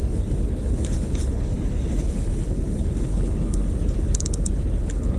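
Wind buffeting an action camera's microphone: a loud, steady low rumble, with a few faint clicks about three-quarters of the way through.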